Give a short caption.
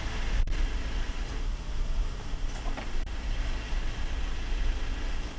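Garbage packer truck's engine running steadily at idle, with scattered short knocks and scrapes from the work around it.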